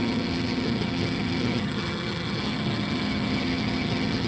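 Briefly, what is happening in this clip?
80cc two-stroke motorized-bicycle engine kit running flat out as the bike works toward its top speed, its pitch climbing slowly and evenly.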